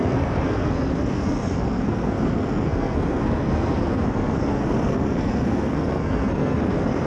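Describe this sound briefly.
2000 hp gas-turbine river-racing jet boat, a 23-foot Outlaw Eagle hull, running flat out, heard from inside its open cockpit. The turbine, the jet and the rushing water make a loud, steady, unbroken roar.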